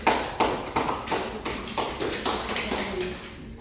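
A few people clapping briefly, irregular sharp claps about three a second, loudest just after the start and tapering off near the end.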